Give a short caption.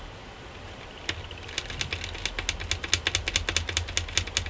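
Hand screwdriver driving small screws into the plastic chassis of a Toshiba Satellite L455 laptop: rapid clicking in about four bursts, with short pauses between them.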